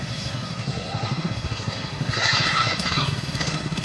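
Street ambience with children's voices. A child's high-pitched shout or call stands out about two and a half seconds in, over a steady low rumble.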